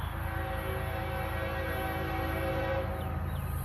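Air horn of an approaching CSX freight locomotive sounding one long, steady chord for about three seconds, over a steady low rumble.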